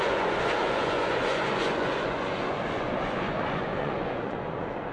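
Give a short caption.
Boeing 787 Dreamliner's twin turbofan engines at takeoff thrust as the jet rolls, lifts off and climbs away.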